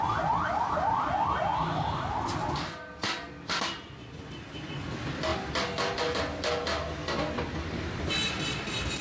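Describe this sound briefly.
Sheet-metal workshop noise from steel water-heater tank fabrication.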